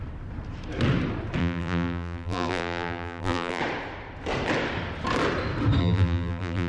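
Squash rally: the ball struck by racquets and hitting the court walls, a string of sharp thuds about one or two a second, each with a short echo.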